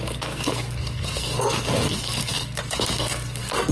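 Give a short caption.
Plastic cling wrap crinkling and tearing as it is pulled off a foam meat tray, a rapid scatter of crackles.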